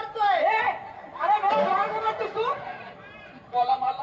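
Speech only: spoken voices with overlapping chatter, pausing briefly near the end.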